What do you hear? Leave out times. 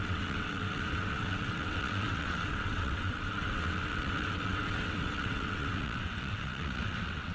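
Bajaj Pulsar RS200's single-cylinder engine running at road speed, with wind rushing on the microphone.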